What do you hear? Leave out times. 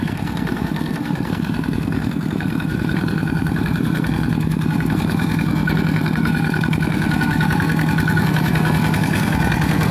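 Kubota RT120 single-cylinder diesel engine on a two-wheel walking tractor, chugging steadily under load as its cage wheels pull through paddy mud.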